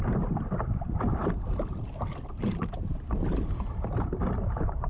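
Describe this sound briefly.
Choppy sea water slapping and splashing irregularly against a jet ski's hull, over a steady rumble of wind buffeting the microphone.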